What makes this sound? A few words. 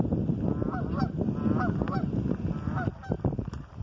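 goose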